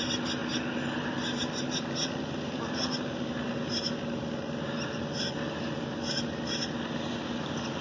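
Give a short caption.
A steady engine hum at a constant pitch.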